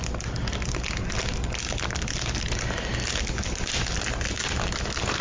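Clear plastic packaging bag crinkling as it is peeled and pulled off a GPU water block: a continuous run of quick, irregular crackles with a sharper crackle about three and a half seconds in.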